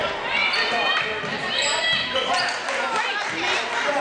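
Live basketball in a gym: a ball dribbled on the hardwood court, sneakers squeaking in short high squeals, and players and spectators calling out, all echoing in the large hall.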